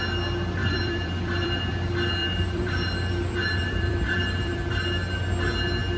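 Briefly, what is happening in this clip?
Tri-Rail commuter train arriving.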